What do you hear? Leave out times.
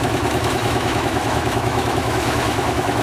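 Portable tilting-drum concrete mixer running steadily, its engine turning the drum at a constant pace, with a few brief sharp knocks and scrapes as pans of material are tipped into the drum.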